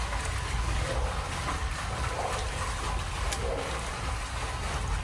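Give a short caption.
Water sheeting down over a dark surface: a steady splashing rush of flowing water with a low rumble underneath.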